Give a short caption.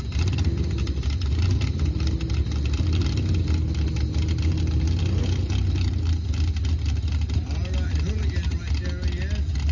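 Mud-race truck's engine revving hard while it churns through a mud pit, the note climbing and falling again and again with the throttle.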